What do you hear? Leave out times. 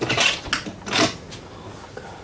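Cabin balcony door handle and latch being worked: a series of short clicks and rattles.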